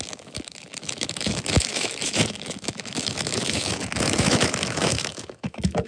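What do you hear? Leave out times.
Toy packaging being torn open and crumpled by hand.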